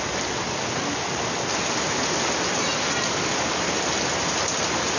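Heavy rain falling steadily, an even dense hiss of drops on leaves and wet ground.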